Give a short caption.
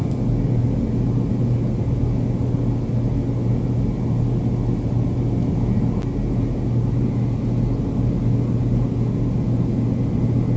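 Steady low rumble of Niagara Falls, with a constant low hum running under it.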